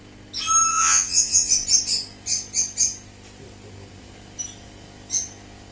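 Small bird chirping: a quick run of high chirps, then three single chirps spaced about a second apart, over a faint steady low hum.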